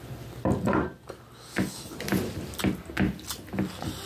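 A glass bowl knocked down onto a table twice in quick succession about a second in. A bare hand then mixes and squeezes rice with gravy on a plate, making a string of wet squishes and light taps.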